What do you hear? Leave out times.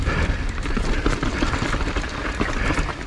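Edges scraping and sliding on snow in a series of turns, with repeated scrapes over a steady low rumble.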